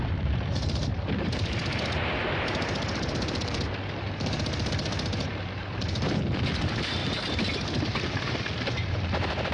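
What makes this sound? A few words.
gunfire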